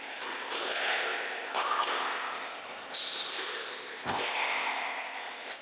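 Squash rally: sharp knocks of the racket hitting the ball and the ball striking the walls, five in a row about every second and a half, echoing in the hall. Short high squeaks of court shoes on the wooden floor come between the shots.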